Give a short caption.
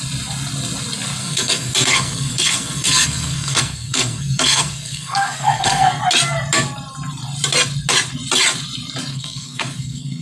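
A metal spatula scraping and knocking against a metal pan while pieces of fish steak are stirred in their sauce.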